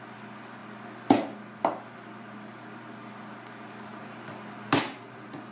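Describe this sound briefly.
A kitchen knife knocking and chopping against a plastic cutting board while a lionfish is filleted: about eight sharp, short knocks at uneven intervals.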